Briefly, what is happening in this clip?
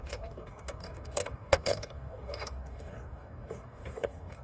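Irregular metallic clinks and clicks of hand tools and hardware being handled while a car battery is fitted.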